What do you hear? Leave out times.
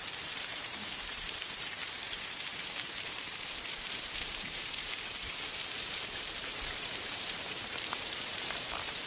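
Thin waterfall falling from the cliff overhead as scattered spray, splashing onto rocks and a pool in a steady, even patter like heavy rain.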